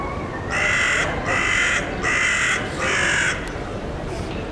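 A bird giving four harsh, crow-like caws in a row, each about half a second long and evenly spaced.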